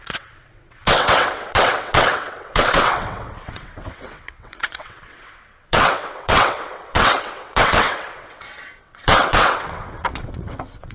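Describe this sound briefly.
Semi-automatic pistol fired at close range.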